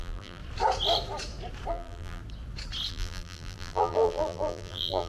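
A dog barking in several short bouts, the first bark about half a second in being the loudest. A bird's short high call repeats every second or two.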